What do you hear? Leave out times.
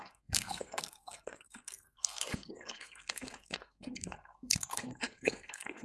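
Close-up eating sounds: quiet chewing with soft crunches and small clicks.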